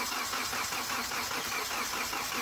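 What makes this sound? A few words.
starter motor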